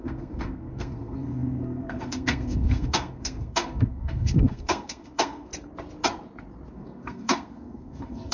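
A run of irregular sharp clicks and knocks, as of hard parts being handled and set down, with a low thud about four and a half seconds in.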